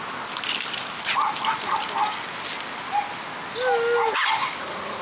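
Pit bull vocalizing in play: a few short barks, then a held whining note and a louder bark about three and a half seconds in, over a patter of splashing and footfalls.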